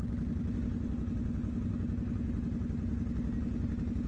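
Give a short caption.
ATV engine running steadily at low, even speed, a constant drone that hardly changes pitch.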